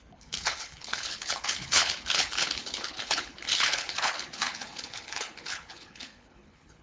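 Wrapper of an Upper Deck hockey card pack being torn open and crinkled: a dense run of crackles starting about half a second in and lasting about six seconds.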